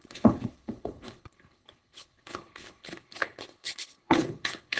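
Tarot deck being shuffled by hand: quick, irregular papery clicks and slaps of cards against each other, with a louder slap about half a second in and another just after four seconds.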